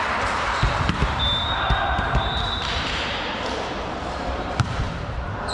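A volleyball bouncing on a sports-hall floor several times, with a sharp smack a little later, echoing in the large gym. High squeaks come in between, over a background of players' voices.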